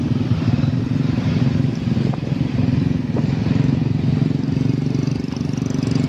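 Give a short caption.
Motorcycle engines running steadily in slow, congested street traffic, a continuous low engine drone that holds an even pitch.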